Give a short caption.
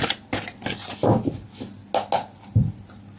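A deck of tarot cards being shuffled by hand: irregular soft slaps and taps of the cards against each other, with a few duller thumps.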